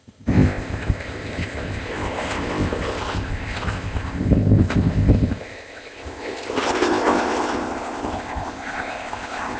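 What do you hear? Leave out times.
Sea surf washing on the shore, with wind buffeting the microphone.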